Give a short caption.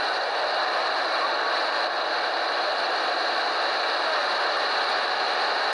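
Steady rushing noise aboard a boat on a river, with no single sound standing out.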